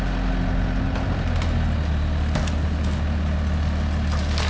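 Bobcat skid-steer loader's engine running steadily under load as a tree is pushed over, the trunk cracking and splintering in sharp snaps, the loudest cluster of cracks near the end.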